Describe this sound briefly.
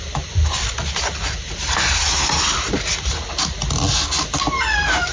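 Paper pages of a hardbound photobook turned by hand: soft swishes and rubs of the sheets several times.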